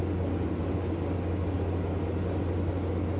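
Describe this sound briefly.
Steady drone of a vessel's engines running under way, with a strong low hum over a broad rushing noise, heard from on deck.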